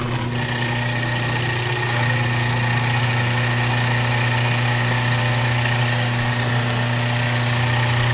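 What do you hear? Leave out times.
Delta wood lathe running with a steady hum and hiss while a wooden file handle is sanded as it spins.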